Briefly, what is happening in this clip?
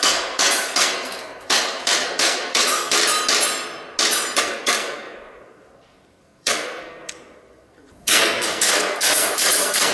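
WE Glock 18 and Glock 26 gas blowback airsoft pistols firing: strings of sharp shots with the slide cycling, each ringing out in a large hall.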